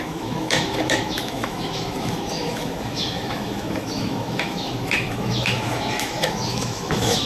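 Scattered light clicks and ticks of a screwdriver turning the centre screw in the plastic rear housing of an electric fan motor, a screw that bears on the motor shaft.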